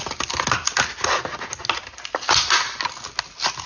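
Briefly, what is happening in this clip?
A toy car's cardboard backing card and plastic blister pack being torn open by hand.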